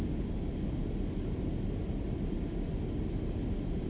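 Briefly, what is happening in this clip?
Steady cabin noise of a Boeing 787-8 in its climb, heard inside the cabin by the wing: a deep, even rush of engine and airflow noise.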